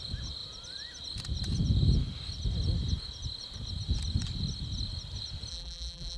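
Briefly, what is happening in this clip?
Lioness feeding on a kudu carcass, tearing and chewing at the meat in irregular bouts of low, rough crunching. Behind it, a steady high trill of crickets with rapid pulsing chirps.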